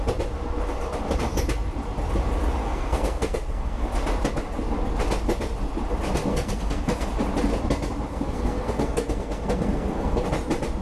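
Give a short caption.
Moving passenger train heard from aboard a coach: a steady rumble and rattle, with the wheels clacking irregularly over the rail joints.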